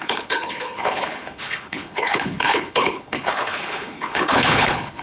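Metal spoon scraping egg and cheese mixture out of a plastic bowl into a stainless steel pot: irregular scrapes and clinks, with a longer, louder scrape about four seconds in.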